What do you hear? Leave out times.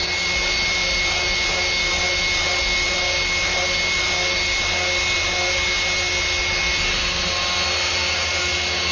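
CNC milling machine cutting metal with a carbide end mill.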